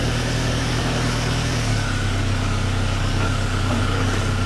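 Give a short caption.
A motor-driven machine running steadily: a low hum with a hiss over it.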